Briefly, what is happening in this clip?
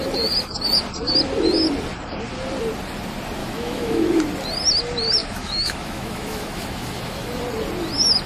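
Pigeons cooing over and over, mixed with clusters of short, high chirps from small birds.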